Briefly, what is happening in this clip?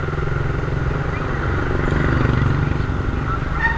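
Suzuki Raider 150 carburetted motorcycle's single-cylinder four-stroke engine running under way, the revs rising as it pulls away and later rising and falling with the throttle.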